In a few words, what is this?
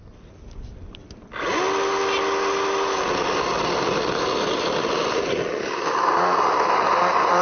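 chainsaw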